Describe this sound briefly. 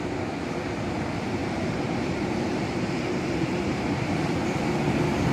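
EH500 electric locomotive hauling a container freight train past a station platform.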